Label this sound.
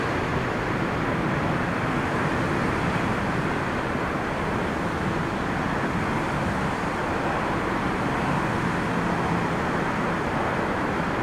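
wind and airplane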